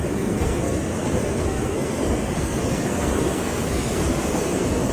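Sea surf surging and breaking on coastal rocks, a steady rushing wash, with wind on the microphone.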